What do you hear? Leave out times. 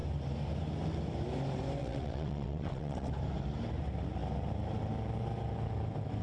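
Compact demolition derby car's engine, heard close from a camera on its hood, running loud and revving up and down over and over as the car drives.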